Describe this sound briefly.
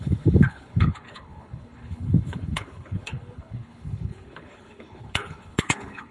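Hand wrench working on the rocker-arm fasteners of an excavator diesel engine: irregular low bumps and knocks of handling.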